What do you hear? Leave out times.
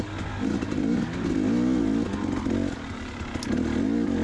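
KTM 250 XC single-cylinder two-stroke dirt bike engine running under riding load, its pitch rising and falling over and over as the throttle opens and closes.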